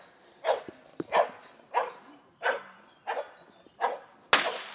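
A dog barking repeatedly, about one bark every two-thirds of a second. Near the end comes a single sharp crack of a blank-pistol shot, the loudest sound, with a short echoing tail. Such a shot is fired during heelwork in an IPO obedience test to check that the dog is not gun-shy.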